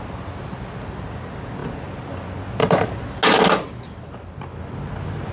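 Metal hand tool clinking against metal: a short clink about two and a half seconds in, then a louder, longer clattering clink half a second later.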